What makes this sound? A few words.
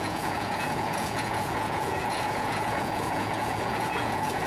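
steam traction engine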